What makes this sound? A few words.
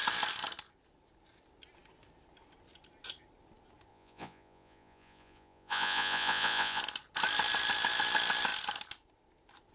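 electric fishing reel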